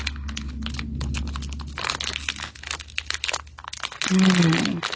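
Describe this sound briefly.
LEGO Minifigures foil blind bag crinkling and crackling as it is squeezed and felt by hand, a fast irregular run of crinkles.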